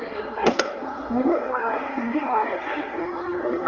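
A single sharp click under a second in, the loudest sound, followed by faint background voices and a brief steady tone near the end.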